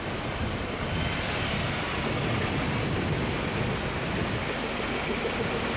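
Steady rushing road noise of a Ford Ranger Raptor on the move, heard from inside the cab: tyres and wind over the running engine.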